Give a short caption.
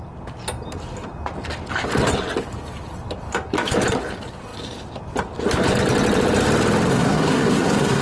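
Briggs & Stratton lawnmower engine being pull-started: a few pulls of the recoil starter rope.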